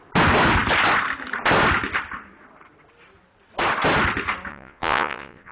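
.22 calibre Beretta pistol firing about five shots at uneven intervals, each shot followed by a long echo.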